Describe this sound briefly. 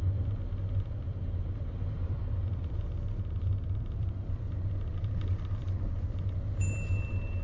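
Steady low rumble of engine and road noise inside a car's cabin as it drives along.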